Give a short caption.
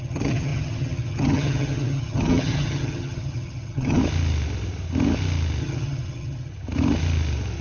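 2013 Harley-Davidson Dyna Street Bob's Twin Cam V-twin engine idling, with six quick blips of the throttle. Each rev rises and falls back to idle.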